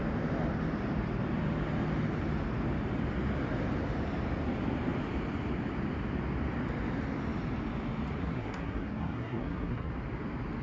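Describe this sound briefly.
Road traffic: a steady rumble of passing vehicles.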